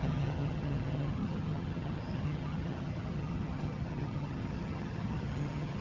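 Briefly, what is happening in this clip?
Steady low rumble of city street noise, with no distinct events.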